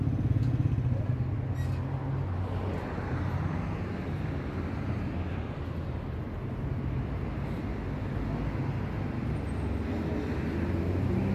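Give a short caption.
City street ambience: steady traffic noise from road vehicles, with passersby talking.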